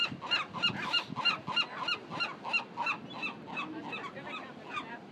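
A gull calling in a long, rhythmic run of loud honking notes, about three a second, which grow weaker and stop near the end.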